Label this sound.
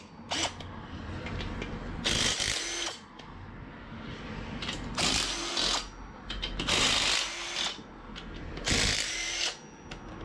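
power tool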